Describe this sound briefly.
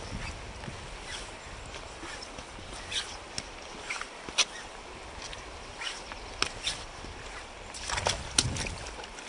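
Shallow river running over rocks, a steady rushing.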